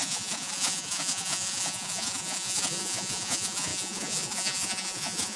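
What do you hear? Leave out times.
Steam ploughing engine running steadily, a dense continuous mechanical noise.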